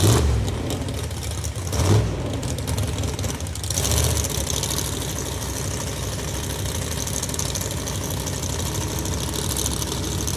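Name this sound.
car engine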